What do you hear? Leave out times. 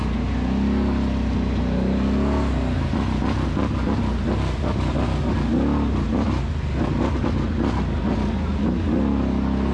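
ATV engine running under steady throttle while riding over a rough dirt trail. The engine note wavers up and down slightly in places.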